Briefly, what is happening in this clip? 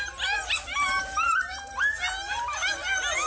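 A litter of Bernese mountain dog puppies whining and yipping all at once, many short high calls overlapping without a break.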